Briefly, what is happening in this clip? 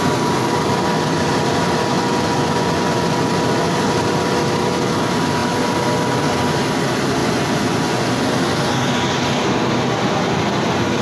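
Akyurek seed-cleaning machinery running: a loud, steady mechanical hum and noise from the screen cleaners' electric motors, vibrating sieves and aspiration fans, with a couple of faint steady tones.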